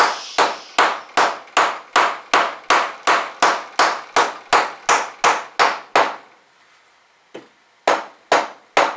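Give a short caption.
Mallet blows hammer-forming the edge flange of a 0.025-inch aluminum wing rib over a clamped form block.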